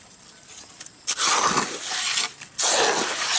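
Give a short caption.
Water splashing and sloshing in irregular bursts, as if being stirred or waded through by hand.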